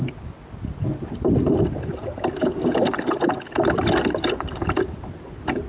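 Hobie trimaran's polyethylene hull scraping and knocking on the gravel shore as the boat comes aground. A run of irregular scrapes and knocks, busiest from about one and a half seconds in until about five seconds in.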